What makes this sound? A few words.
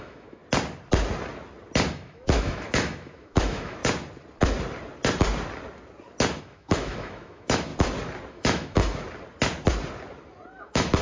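fireworks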